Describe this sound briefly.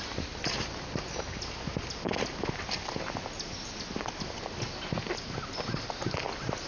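Irregular footsteps on dry ground and grass: scattered short steps and clicks.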